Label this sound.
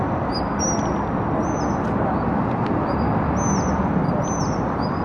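otter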